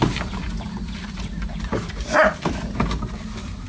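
A dog barks once, short and sharp, about two and a half seconds in, during rough play between dogs. A few lighter taps and scuffles come before and after it.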